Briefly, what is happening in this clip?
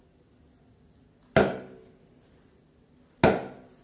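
Cricket bat striking a ball hung on a rope with straight-bat shots.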